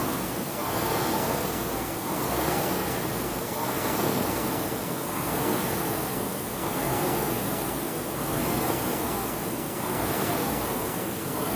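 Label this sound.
rowing machine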